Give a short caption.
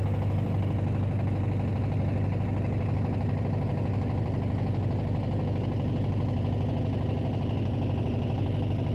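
Boat engine running steadily under way, a loud, even low hum with no change in pitch.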